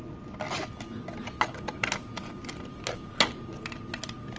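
Irregular clicks and taps of a circuit board knocking against a 3D-printed plastic case as it is handled and fitted in, the sharpest about three and a half seconds in.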